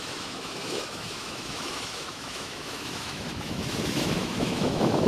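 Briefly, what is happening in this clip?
Sea water rushing and splashing along a sailing yacht's bow as it moves, with wind buffeting the microphone.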